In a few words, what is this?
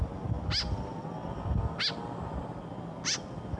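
woodswallow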